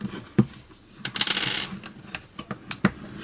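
Plastic control handle of an Echo SRM-22GES string trimmer being prised apart by hand: a few small clicks and a short, bright rattling clatter of hard small parts about one and a half seconds in.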